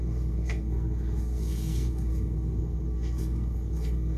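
A steady low hum, with a few faint, soft taps as hands press and fold masa dough into a turnover.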